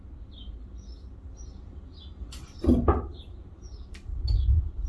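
A small bird chirping over and over, short high chirps about twice a second. About three seconds in, a louder brief rustle and knock as hands handle the fabric on the table.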